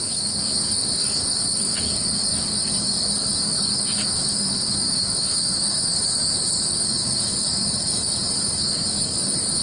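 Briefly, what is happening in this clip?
Steady chorus of insects: a continuous high, shrill buzz.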